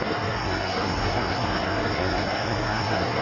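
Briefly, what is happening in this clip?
Steady noise at sea: a loud, even rush of wind and water over a constant low engine hum, with a faint steady whine above it.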